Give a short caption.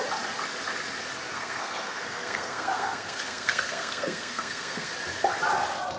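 Bathroom sink tap running while a face is rinsed with water at the sink after shaving.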